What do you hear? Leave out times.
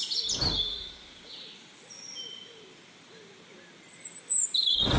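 Birds chirping and twittering, many short high calls and quick falling notes.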